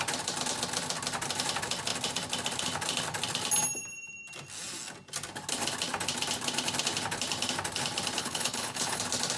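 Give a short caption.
1975 Royal Custom III manual typewriter. First come soft scattered clicks as the paper is fed in and the platen turned.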